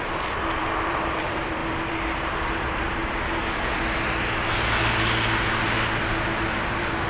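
An Airbus A350-900's Rolls-Royce Trent XWB turbofans running at low taxi thrust as the airliner taxis onto the runway. It is a steady jet hum and rush, with a slight swell about four and a half seconds in.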